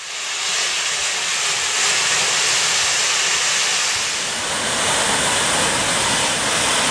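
Ocean surf breaking and washing onto a sandy beach: a steady rush of waves with some wind on the microphone, fading in at the start.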